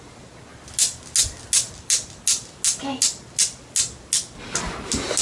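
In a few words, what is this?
Newton's cradle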